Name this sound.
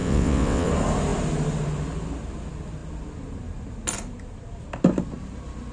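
hand tools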